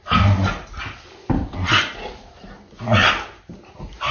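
Dogs barking in rough play, a yellow Labrador retriever and a red spitz-type dog: four short bursts about a second apart.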